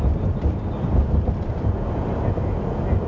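Steady low rumble of engine and road noise inside a vehicle's cabin while it drives at highway speed.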